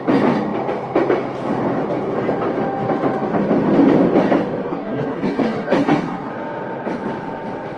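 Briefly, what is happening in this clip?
Running noise heard inside a JR East E233-7000 series Saikyo Line motor car (MoHa E233-7221) travelling between stations: a steady rumble of wheels and running gear with a low motor hum.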